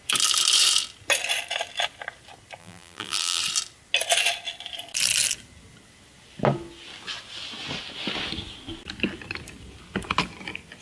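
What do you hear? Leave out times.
Clinks and knocks of metal kitchenware being handled, with short rustling bursts.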